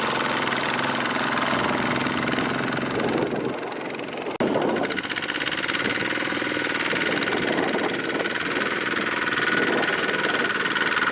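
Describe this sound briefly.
Single-cylinder diesel engine of a Kubota RT140 two-wheel power tiller running under load as it drags a loaded trailer through sticky paddy mud.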